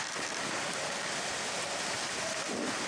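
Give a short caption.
Wooden dog sled gliding over snow behind its team, a steady hiss of the runners with wind buffeting the microphone. Scattered clicks and knocks run through it.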